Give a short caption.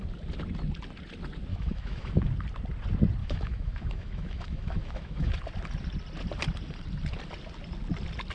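Low wind rumble on the microphone and water against an inflatable float tube, with scattered small clicks and knocks from fishing tackle being handled.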